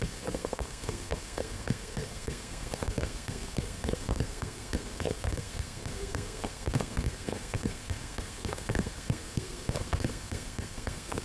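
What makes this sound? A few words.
tapping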